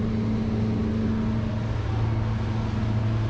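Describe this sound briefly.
Boat's outboard motors running steadily at cruising speed, a constant engine hum over rushing water and hull noise.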